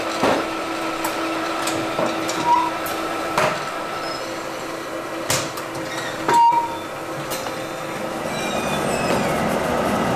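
Pottery-factory machinery and a pot conveyor running with a steady hum. Irregular sharp clanks and knocks cut through it, and two brief high squeaks.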